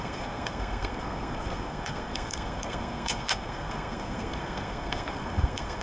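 Small sharp plastic clicks from a Canon iVIS HF R30 camcorder as an SD card is pushed into its card slot and the slot cover is snapped shut. The clicks come in a cluster starting about two seconds in, with the two loudest close together at about three and a half seconds, then one more click near the end.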